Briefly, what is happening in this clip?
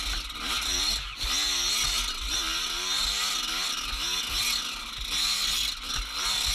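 Dirt bike engine revving up and down over and over as the throttle is worked, heard from on the bike, with a low wind rumble on the microphone and the chassis clattering over bumps.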